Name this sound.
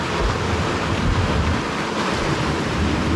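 sea waves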